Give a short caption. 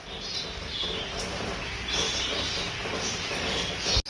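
Light rain falling on leaves and the aviary roof, a steady soft hiss.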